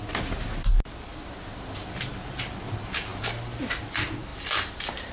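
A single short, heavy thump about a second in, then quiet room tone with a few faint clicks and rustles, like small handling noises.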